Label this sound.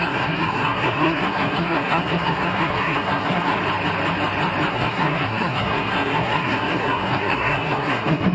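mixer grinder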